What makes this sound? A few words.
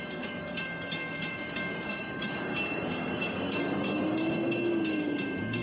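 crossing bell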